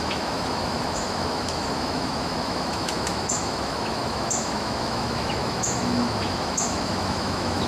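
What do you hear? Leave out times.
A steady, high insect trill.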